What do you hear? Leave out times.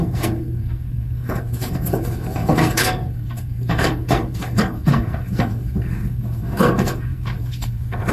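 Scattered clicks, taps and knocks of a screwdriver and hands working on the sheet-metal back of a toaster oven to take it apart, over a steady low hum.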